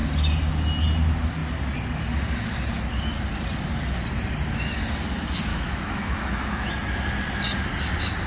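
Outdoor ambience: a steady low rumble with small high bird chirps scattered through it.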